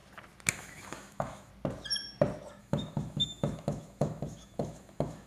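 Dry-erase marker writing on a whiteboard: a quick run of short taps and scratches from the pen strokes, about two or three a second, with a couple of brief high squeaks.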